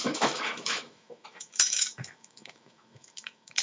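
Product packaging being opened and handled by hand: rustling in the first second, then a sharp crackle about two seconds in and another near the end, with small clicks between.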